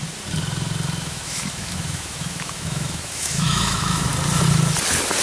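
Mountain gorilla giving a run of low rumbling calls, five or so back to back. From about three and a half seconds in there is also a soft rustle of leaves.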